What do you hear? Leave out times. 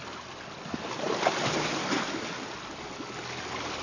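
Sea water washing over and trickling between the rocks of a rocky shoreline, the surge swelling louder a couple of times.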